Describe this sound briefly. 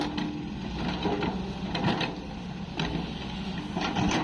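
CAT 320D3 GC tracked excavator's diesel engine running steadily while its bucket digs into soil and stones, with several sharp knocks and crunches as the bucket bites into the earth.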